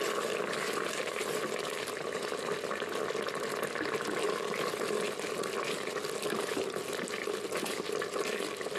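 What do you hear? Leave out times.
Thick cream sauce simmering in a multi-cooker's ceramic inner pot, a steady bubbling with many small pops, while a silicone spurtle stirs it.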